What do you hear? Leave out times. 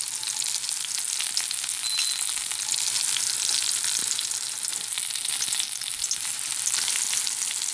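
Food and oil frying in a stainless steel frying pan.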